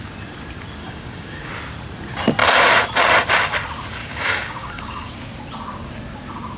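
Dry gram seeds (black chickpeas) rattling and clattering against a steel bowl in a few loud bursts about two and a half seconds in. Faint duck calls come before them.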